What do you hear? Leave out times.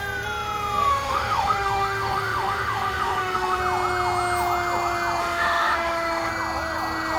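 Fire vehicle sirens and an air horn.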